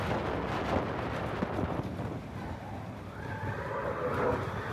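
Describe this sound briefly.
Roller coaster train rumbling along its steel track at speed, with wind buffeting the microphone.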